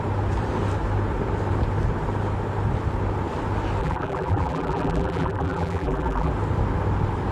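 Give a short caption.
Steady low machine hum over a constant background noise.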